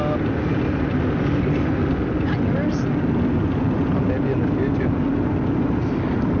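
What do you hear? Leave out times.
Steady road and engine noise inside a moving car.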